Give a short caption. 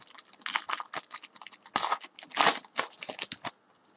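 A foil trading-card pack crinkling and tearing as it is ripped open by hand.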